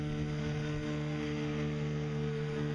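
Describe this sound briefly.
Tiller-steered outboard motor running at a steady cruising speed, pushing a small boat through choppy water, with wind buffeting the microphone.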